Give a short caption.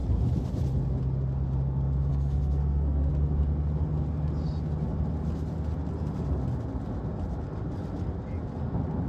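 Inside a moving vehicle: a steady rumble of engine and road noise.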